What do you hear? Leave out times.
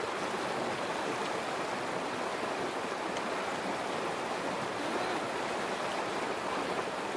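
Shallow river flowing over rocks: a steady rushing of water.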